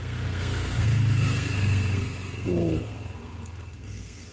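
Low engine rumble of a passing vehicle that swells about half a second in and then fades away, with a brief voice sound about two and a half seconds in.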